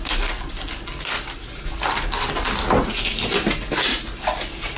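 Clear plastic cling film being pulled off its roll and stretched over a glass baking dish, crackling and rustling in irregular bursts.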